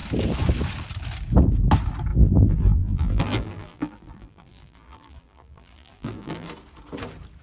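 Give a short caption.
Coarse, gravelly concrete mix being tipped and worked.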